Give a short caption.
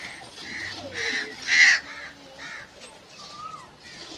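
Crows cawing: a few short, harsh calls.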